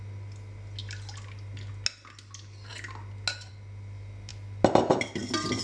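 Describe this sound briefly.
Metal fork scraping and clinking against a glass bowl and a small stainless steel saucepan as a thick egg-and-yogurt sauce is poured into the pan and stirred. Scattered clinks.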